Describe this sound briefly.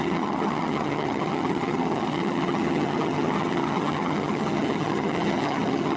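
UH-60J rescue helicopter hovering, its turbine engines and rotor running in a steady, unbroken rush of noise.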